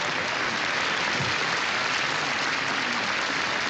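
A large audience applauding, a dense, steady clapping in response to a comedian's punchline.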